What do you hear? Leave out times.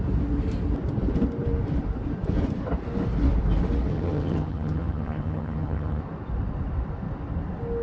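JR East local train running on the rails, heard from behind the driver's cab: a steady rumble of wheels on track with scattered clicks, growing gradually quieter.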